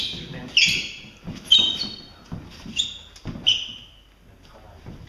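Hands and forearms striking and slapping against a training partner's arms and jacket during a Wing Chun drill: about five sharp contacts roughly a second apart, each with a brief high rustle, then quieter.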